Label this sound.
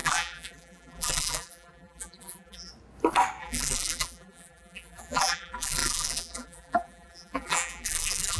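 ratchet wrench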